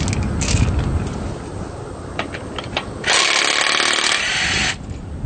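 A tool working on a car wheel's lug nuts makes a loud, harsh noise lasting about a second, near the middle. A few faint clicks come before it.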